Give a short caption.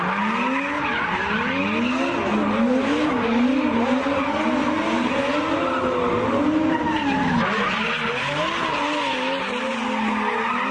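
A car engine revving hard.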